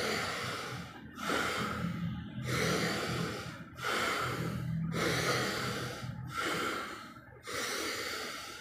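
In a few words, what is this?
breathing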